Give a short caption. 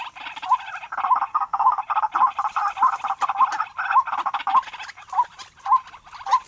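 White-breasted waterhens calling.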